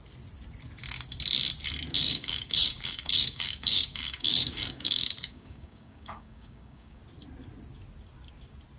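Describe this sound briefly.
Crown of a c.1895 Patek Philippe pocket-watch movement, cased as a 49 mm wristwatch, being wound.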